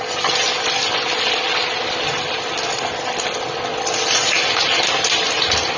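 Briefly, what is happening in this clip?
Potato tikkis deep-frying in hot oil in an iron kadhai.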